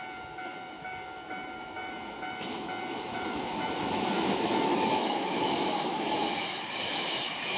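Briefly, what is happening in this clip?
A Hankyu Kobe Line electric train runs through a level crossing, its wheels clattering, and dies away.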